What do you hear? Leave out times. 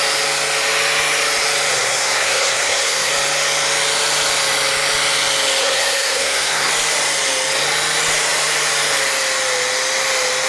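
Angle grinder with a crimped wire cup brush scrubbing rust off a tractor flywheel face: a steady high motor whine over a loud scratchy hiss of wire on metal. The whine dips briefly now and then as the brush is pressed harder into the metal.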